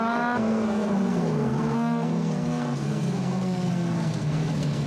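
Several small race-car engines running hard at high revs, the pitch dropping sharply about half a second in and then sliding down and climbing again a few times as the drivers lift, shift and get back on the throttle, with more than one engine note heard at once.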